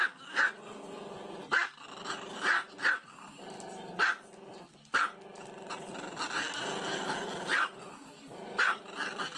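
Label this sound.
dog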